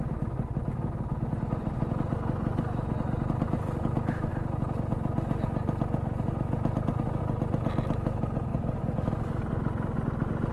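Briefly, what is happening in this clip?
Yamaha RX100's two-stroke single-cylinder engine running steadily, close by, with no revving.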